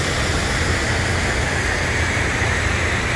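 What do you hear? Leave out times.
Wind noise on the microphone: a steady low rumble under an even hiss.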